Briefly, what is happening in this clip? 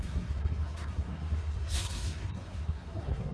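Freight train of loaded steel-coil cars rolling slowly past, a steady low rumble of wheels on rail.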